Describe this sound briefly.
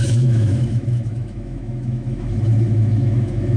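1989 Mustang 5.0 V8 running through a Flowmaster American Thunder cat-back exhaust with stainless pipes and Super 44 mufflers.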